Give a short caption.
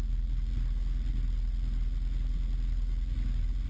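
Snowmobile engine running steadily, a constant low drone that holds the same speed throughout.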